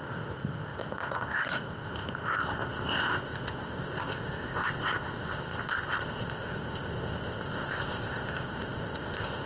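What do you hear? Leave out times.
A dog working a plastic treat-puzzle toy with its nose, with irregular plastic clicks and knocks as the covers shift and crunching as it eats the treats.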